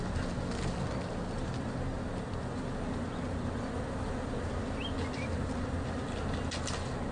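Honeybees buzzing steadily around an opened hive and a lifted brood frame, with one short knock about six and a half seconds in.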